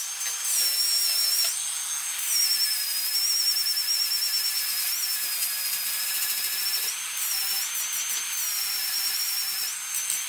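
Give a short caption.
Angle grinder grinding on a steel buggy axle, its high whine dropping in pitch each time the disc is pressed into the metal and rising again as it eases off.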